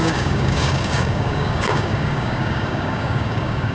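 A single sharp knock about two seconds in, over a steady low background rumble.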